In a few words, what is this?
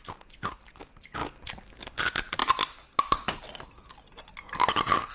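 ice crunching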